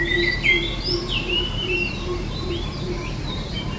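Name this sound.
rooster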